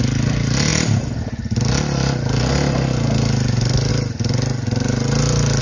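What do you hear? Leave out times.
Yamaha dual-sport motorcycle engine running on a rough dirt trail, its note rising and falling with the throttle.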